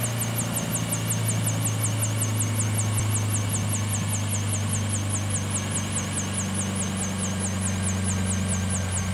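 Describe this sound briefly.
CH-7 Charlie ultralight helicopter running on the ground with a steady, even engine drone and no change in pace.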